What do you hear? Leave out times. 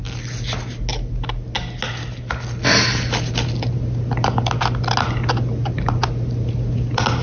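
Small irregular clicks and scratches of a precision screwdriver turning and lifting the tiny screws of an opened iPhone 11 Pro's connector bracket, with the rustle of gloved fingers, over a low steady hum.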